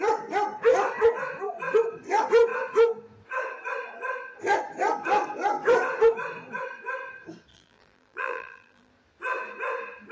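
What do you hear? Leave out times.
Kennelled dogs barking.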